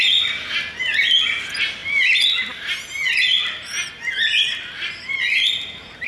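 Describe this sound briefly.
Blue-and-yellow macaw squawking.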